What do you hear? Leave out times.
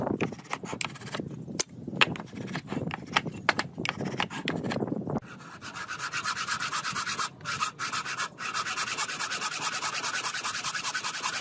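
Woodworking hand tools on hardwood: light knocks and taps as boards and marking tools are handled.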